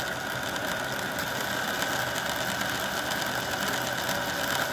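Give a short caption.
O-gauge model diesel locomotive running slowly, its electric motor giving a steady high-pitched whine over the rumble of its wheels on the track.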